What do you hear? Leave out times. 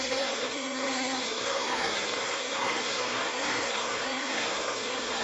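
Electric hand mixer running at a steady pitch, its beaters whipping cream in a bowl.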